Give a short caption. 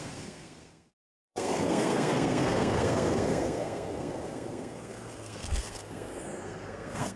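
Ocean surf washing, with wind on the microphone.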